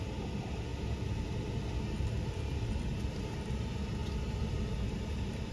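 Steady low rumble inside a Ford F-150 pickup's cab as it drives slowly over a sand track: engine and tyre noise, with the air-conditioning fan running.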